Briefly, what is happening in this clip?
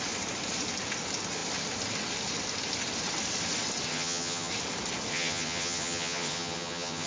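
Steady sizzling of meat, kimchi and bean sprouts frying on a griddle pan over a one-burner gas stove, blended with the even hiss of rain, with a faint click now and then.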